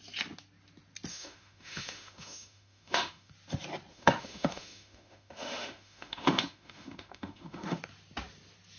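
Paper inserts from a mouse box, a booklet and a folded manual, being handled, rustled and set down on a table, with a few sharp taps among the rustling.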